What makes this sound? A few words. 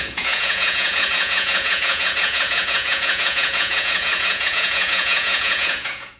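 scooter engine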